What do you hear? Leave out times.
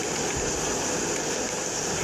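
Steady rainfall: a constant hiss of rain with a few faint ticks of single drops.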